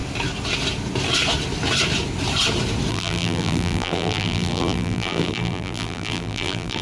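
A flat metal spatula scraping and tossing fried rice around a large wok in quick repeated strokes, with two louder clangs of the spatula against the wok a little past the middle.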